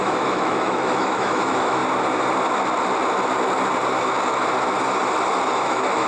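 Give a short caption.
Aircraft engines running steadily and loudly at close range, a constant drone with several steady tones on top and no rise or fall in level.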